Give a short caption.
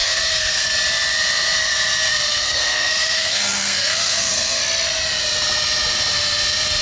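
Toy quadcopter's electric motors and propellers whining as it lifts off and settles on the water, the pitch wavering as the throttle changes.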